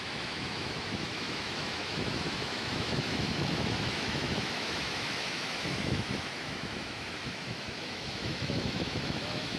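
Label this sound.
ocean waves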